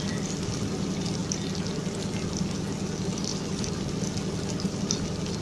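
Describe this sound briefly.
Oil sizzling faintly in a steel kadai of frying potato and pointed gourd (parwal) pieces in masala, with scattered small crackles over a steady low hum.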